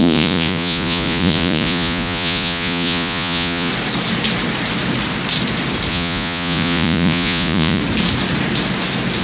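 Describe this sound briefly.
Steady rain falling, with many close drops ticking on hard surfaces.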